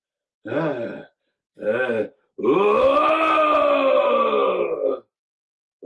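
A man's voice making Frankenstein-monster grunts and groans: two short grunts, then one long, loud groan that rises and falls in pitch.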